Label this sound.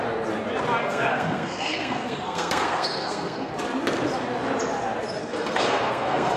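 squash ball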